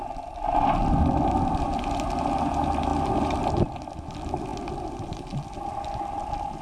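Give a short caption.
Muffled underwater noise with bubbling and gurgling, picked up through an underwater camera.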